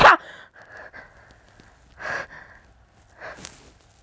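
A young woman's sharp shouted "Ha!", then a pause with two short, audible breaths.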